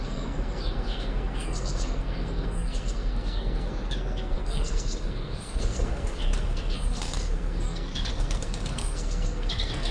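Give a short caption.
Several small songbirds chirping and calling in short notes.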